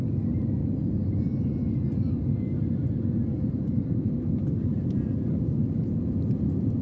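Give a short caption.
Jet airliner heard from inside the cabin during landing.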